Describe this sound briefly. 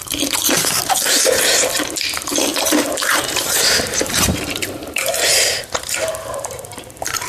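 Close-miked eating sounds: fingers squishing and mixing rice with curry on a steel plate, with chewing and short wet clicks.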